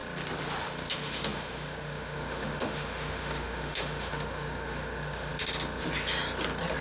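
A machine hums steadily with an even pulse about three times a second, while a few sharp clicks come from the padded treatment table as a patient turns over onto her back.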